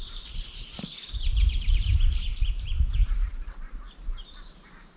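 A small songbird sings a fast trill of high chirps for about three seconds, the notes falling slightly in pitch, then a few scattered chirps. Under it is a low rumble, loudest in the middle.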